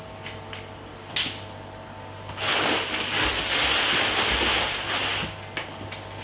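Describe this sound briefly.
Kitchen clatter: a few separate knocks and clinks of a knife against a wooden chopping board and a stainless steel bowl as chopped spring onion is moved into the bowl.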